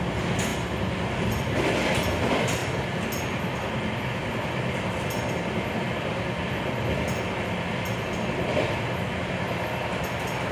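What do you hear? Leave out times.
Steady running noise of a moving passenger train, heard from inside the coach, with occasional short clicks and knocks scattered through it.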